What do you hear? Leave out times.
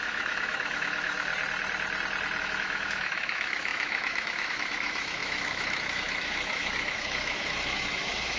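Band sawmill machinery running with a steady mechanical drone, with a few sharp knocks from the log clamps and the timber on the carriage.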